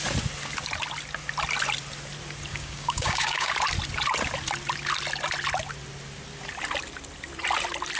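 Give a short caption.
Hands sloshing and splashing through shallow muddy water and soft mud while groping for fish, in irregular wet splashes and scrapes.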